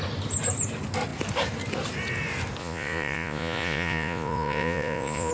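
A crow cawing, a series of about five harsh calls roughly a second apart, starting about two seconds in.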